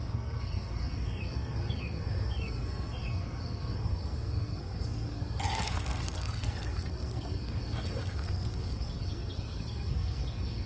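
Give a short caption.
Outdoor nature ambience: birds singing in repeated falling trills over a steady high insect drone and a low rumble.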